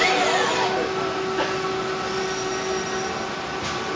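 A machine-tending cell of HAAS CNC lathes and a Fanuc robot running: a steady hiss with several whining tones, a short pitch glide near the start and a sharp click about three and a half seconds in.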